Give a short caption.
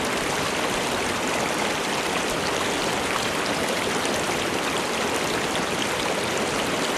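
Steady rush of a shallow river running over rocky riffles and small rapids.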